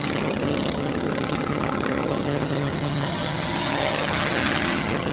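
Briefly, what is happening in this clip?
Several racing karts' small engines buzzing steadily as they lap the track. The pitch rises and falls as the karts accelerate out of corners and back off.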